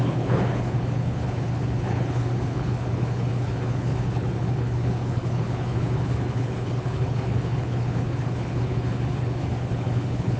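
Steady low machine hum with a faint hiss over it, unchanging throughout.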